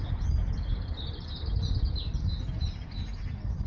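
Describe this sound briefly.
Small birds singing and chirping.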